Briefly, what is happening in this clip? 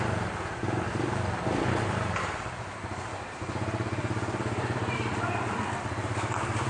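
Honda PCX scooter's single-cylinder engine running as the scooter is ridden in at low speed and draws close.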